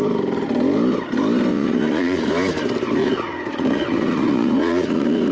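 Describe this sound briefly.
2001 Honda CR250R's two-stroke single-cylinder engine revving up and down under load on a steep dirt hill climb.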